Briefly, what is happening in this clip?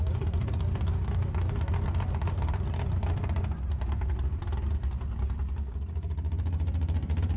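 Car engine running steadily, a loud, even low rumble.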